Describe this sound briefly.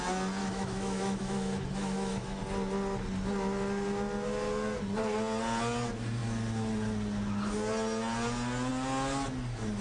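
1982 Mazda RX-7's 13B rotary engine at racing speed, heard from inside the stripped-out cabin.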